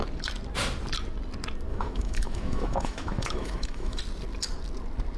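Close-miked eating of stir-fried snails: chewing with irregular sharp clicks and wet smacks of the mouth as the meat is sucked and bitten from the shells.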